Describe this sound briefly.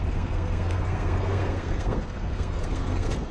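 A bus running on the road, heard from inside at the window: engine drone and road noise.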